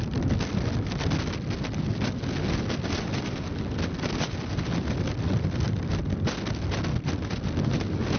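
Wind buffeting the microphone: a steady low rumble with irregular crackling gusts.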